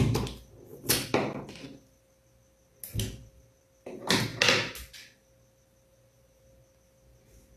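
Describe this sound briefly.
Handling noises from a toothpaste carton and tube.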